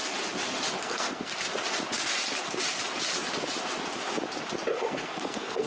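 Piping bag crinkling and rustling in the hands as it is filled and squeezed, with irregular crackles over a steady background hiss.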